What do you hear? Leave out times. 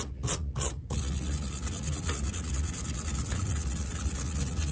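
Scotch-Brite abrasive pad scrubbing small metal hand-plane parts by hand, such as the knurled brass adjusting knob.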